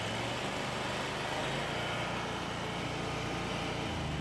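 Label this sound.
mower engine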